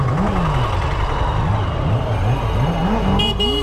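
Kawasaki Z900 inline-four engine on its stock exhaust, blipped repeatedly at low speed, the revs rising and falling several times. A vehicle horn honks near the end.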